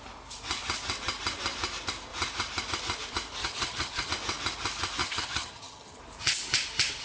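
Airsoft gun fire: a long rapid string of sharp shots, about six a second, lasting some five seconds, then four louder single shots in quick succession near the end.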